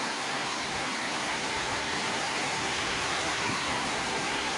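Heavy storm rain falling in a steady, dense hiss that does not let up.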